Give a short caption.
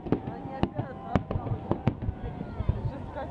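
Fireworks display.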